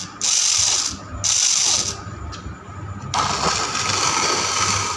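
Small electric motor and plastic gears of a homemade RC crawler whirring in three short bursts of about half a second each, then a longer, quieter run of about two seconds.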